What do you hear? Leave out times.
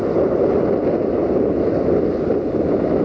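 A train rolling past, a steady rumble of wheels on rails without a break.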